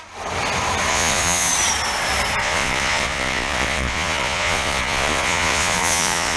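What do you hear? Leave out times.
Express passenger train passing through the station at speed.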